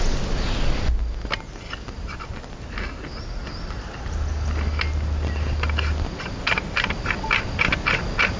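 A run of short, sharp knocks and clicks, about three a second, in the second half, over a low rumble.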